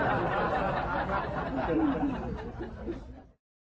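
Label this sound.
laughter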